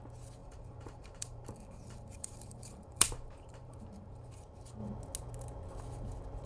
Sound effects > Objects / House appliances
A small-medium twig breaks.